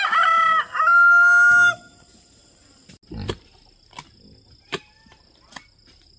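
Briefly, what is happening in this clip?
A rooster crowing.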